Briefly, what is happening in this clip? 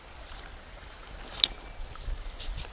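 Spinning reel being cranked, a faint ticking and rustle.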